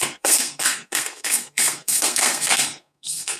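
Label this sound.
playing cards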